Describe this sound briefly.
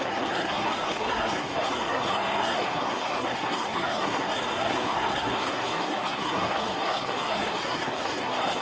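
Excavator-mounted hydraulic breaker hammering into brick masonry: a loud, rapid, unbroken pounding, with the excavator's engine running beneath it.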